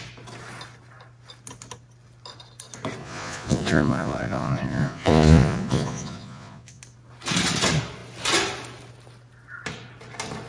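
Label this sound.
saw chain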